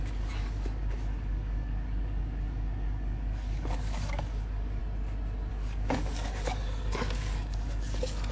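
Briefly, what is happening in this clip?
Semi-truck's diesel engine idling steadily with a low drone, while a cardboard box is handled, opened and rustled in short bursts several times.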